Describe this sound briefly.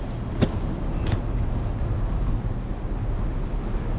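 Steady rumble of wind and road noise from a moving electric scooter riding through city traffic.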